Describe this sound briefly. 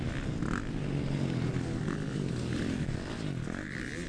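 Motocross dirt bikes racing past, engines revving hard: the pitch climbs steeply and drops back again and again as the riders accelerate and change gear.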